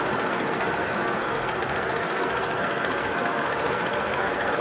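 Fly cutter on a horizontal boring mill cutting across a cast iron drill press table: a steady, rapid chatter of the single tool biting the iron, with the mill's drive tone running under it.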